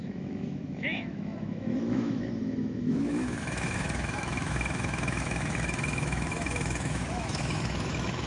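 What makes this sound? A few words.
go-kart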